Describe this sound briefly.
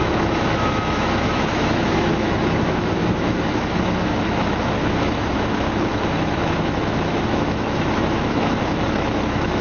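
Old Ford garbage truck with a Loadmaster rear-loader body running steadily as it dumps its load.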